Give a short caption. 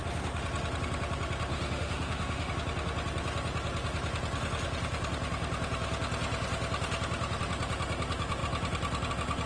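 John Deere 630 two-cylinder tractor engine running steadily as the tractor drives, heard close up from the driver's seat.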